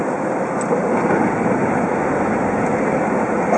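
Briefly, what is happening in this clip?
A car moving slowly on an underground car park entry ramp: a steady rumble of engine and tyres, with a few faint ticks.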